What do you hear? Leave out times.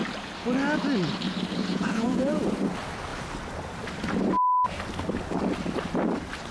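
Raised voices calling out over a steady wash of wind and shallow water.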